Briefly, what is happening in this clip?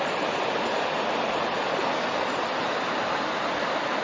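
Steady rush of churned river water.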